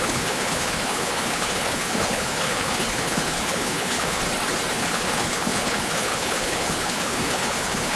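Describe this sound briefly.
Steady rushing of whitewater pouring through an artificial canoe slalom channel.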